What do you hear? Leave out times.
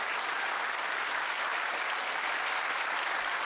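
A large audience applauding, dense and steady, slowly tapering off.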